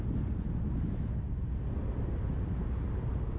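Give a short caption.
Strong wind buffeting on the microphone of an action camera mounted on a moving car's roof, with road noise underneath. The sound is steady and loud.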